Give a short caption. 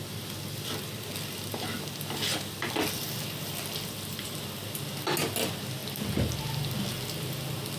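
Mutton pieces with curry leaves and green chillies sizzling as they fry in oil in a kadai. A wooden spatula stirs them, knocking against the pan a few times.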